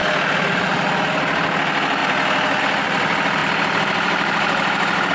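Diesel tractor engine running steadily at idle, powering the hydraulics of a rear-mounted backhoe attachment while the boom is worked.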